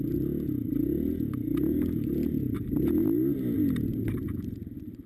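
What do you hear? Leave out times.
Honda CRF150F dirt bike's single-cylinder four-stroke engine revving up and down as it rides through snow, its pitch rising and falling over and over, easing off briefly a few times.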